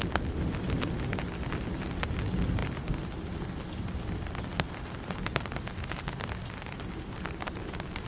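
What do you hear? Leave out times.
Steady rain with single drops ticking on a surface.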